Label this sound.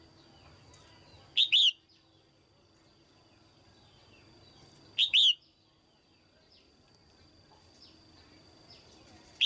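bulbul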